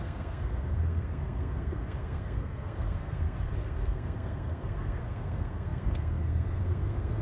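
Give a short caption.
Car road noise heard from inside the cabin while driving.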